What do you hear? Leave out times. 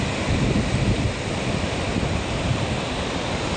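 Surf breaking on the beach with wind buffeting the microphone, a steady rushing noise with a heavy low rumble that starts suddenly after a brief silence.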